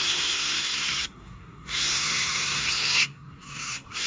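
Cleaning a small-engine carburetor: two steady hissing bursts of about a second and a half each, then a few shorter ones near the end.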